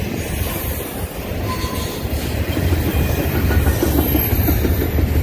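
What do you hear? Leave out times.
Double-stack intermodal well cars rolling past at close range: a steady, loud rumble of steel wheels on rail, with faint high squeals from the wheels now and then.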